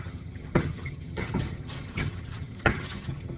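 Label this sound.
knocks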